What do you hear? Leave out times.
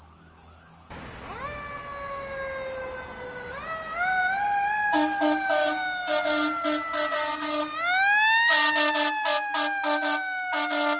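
Fire truck sirens. First a fast warbling siren fades away over a truck's low engine rumble as the rig passes.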